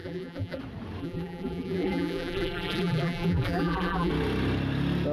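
A motor vehicle engine accelerating: a swelling engine noise that rises in pitch over a few seconds, then levels off.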